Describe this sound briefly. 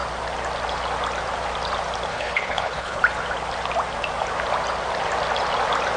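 Steady rush of running water with faint, irregular ticks scattered through it, over a low steady electrical hum.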